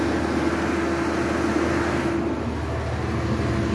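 Mobile crane's diesel engine running steadily while the crane is driven onto a trailer, heard from the cab, with a steady higher hum that stops about two and a half seconds in.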